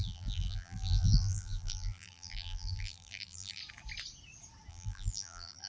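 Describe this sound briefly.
Many small birds chirping and calling in a dense, continuous morning chorus of rapid high chirps, with some lower warbling notes. Several low rumbles break in at intervals.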